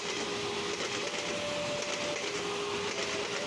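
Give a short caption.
JR 205 series electric commuter train passing close by, its wheels on the rails making a steady loud rush.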